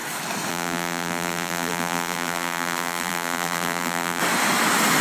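Small surf washing onto a rocky shore, with wind. One wash builds louder over the last few seconds.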